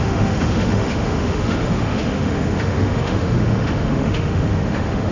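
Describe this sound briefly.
Diesel locomotive slowly hauling old freight wagons.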